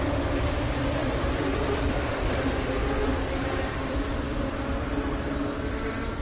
Scarborough, UK - motorcycle road racing 2012 ...
750cc+ practice ... Ian Watson Spring Cup ... Olivers Mount ... Scarborough ... binaural dummy head ... grey breezy day ...